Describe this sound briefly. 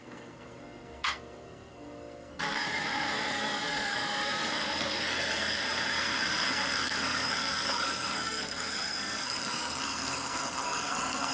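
Sn2½ model Shay geared locomotive, built from an HO Shay, running with a steady mechanical whir from its small electric motor and gearing.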